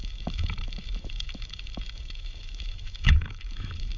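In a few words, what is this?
speargun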